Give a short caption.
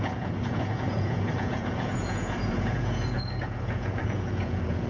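Hitachi ZX490LCH excavator travelling on its steel crawler tracks: the track links clank in quick, irregular clicks over the steady running of its Isuzu six-cylinder diesel.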